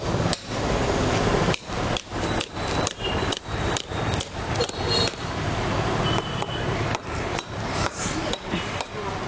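A large knife wedged in the hard rind of a whole green jackfruit is driven in by hammering its back with a second knife: sharp metal knocks about two to three a second, slightly uneven. The fruit is very hard and not yet ripe, so the blade needs repeated blows.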